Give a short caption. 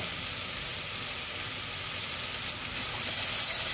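Water sizzling and hissing steadily in a hot butter-and-flour roux in a stainless steel saucepan.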